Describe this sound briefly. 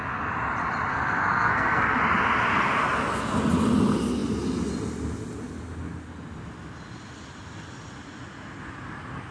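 Road traffic: a vehicle passes.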